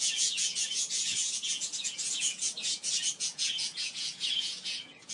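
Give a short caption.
A flock of budgerigars chattering, a dense stream of rapid, high chirps from many birds at once.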